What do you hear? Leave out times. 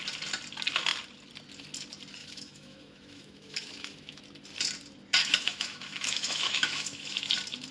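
Crisp deep-fried cauliflower pieces clattering in a stainless-steel colander.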